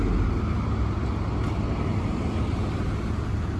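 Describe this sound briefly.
Emergency vehicles' engines running at low speed on a street, with steady traffic noise.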